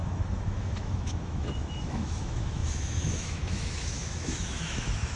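Steady rush of wind and rain noise on the microphone, with a few knocks and clunks as a boxed microwave is loaded into a pickup.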